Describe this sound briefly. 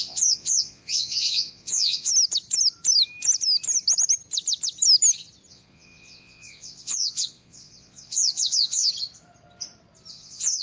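A white-eye (pleci) singing.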